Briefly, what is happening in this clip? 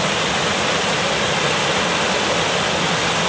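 Mountain stream rushing and splashing down over rocks in a small cascade, a steady even rush of water.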